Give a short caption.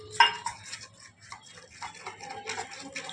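A metal spoon stirring cornflour batter in a steel bowl.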